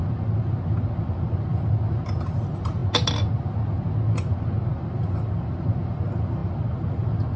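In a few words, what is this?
hum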